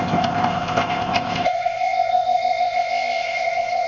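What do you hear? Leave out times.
Narrow-gauge steam locomotive pulling away.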